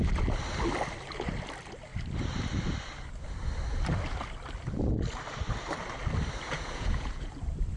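Water splashing at the side of a small boat as a hooked bull shark thrashes at the surface while being unhooked, with wind buffeting the microphone. The loudest splashes come at the start and again about four and a half seconds in.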